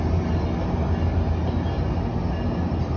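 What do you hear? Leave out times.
GO Transit MP40PH-3C diesel locomotive rumbling steadily as it hauls bilevel coaches slowly through a level crossing, with wheels rolling and squealing faintly on the rails. A crossing warning bell rings evenly behind it.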